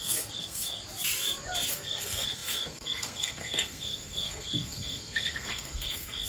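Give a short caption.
Crickets chirping in a steady, evenly pulsing trill, with faint intermittent rubbing and scraping.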